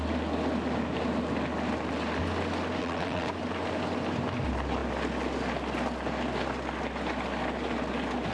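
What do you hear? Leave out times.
Steady rush of wind over an action camera's microphone mixed with tyre and drivetrain noise from a mountain bike ridden fast on a dirt trail.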